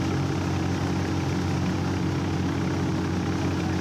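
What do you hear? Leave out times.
Four-fan multi-crop cutter thresher running steadily while threshing, with grain coming out of its spout: a constant mechanical hum with a steady low drone.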